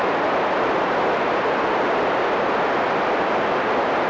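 Loud, steady hiss of FM radio static from the receiver's speaker, with no signal coming through from the space station between transmissions.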